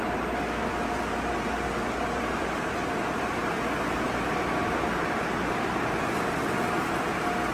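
Sonny's tunnel car wash at work: rotating cloth wrap and rocker brushes scrubbing a car amid water spray, a loud steady rush with a faint steady whine running under it.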